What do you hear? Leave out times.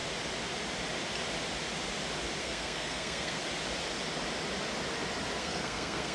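Tour boat moving along an underground river: a steady, even rushing noise with a faint low hum underneath.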